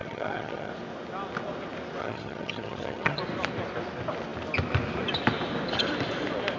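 A basketball bouncing on a hardwood court in a large empty arena: a few irregular thuds from about two and a half seconds in, more frequent towards the end, with players' and coaches' voices in the background.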